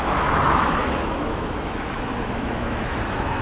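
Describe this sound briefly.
Residential street traffic: the steady noise of cars on the road.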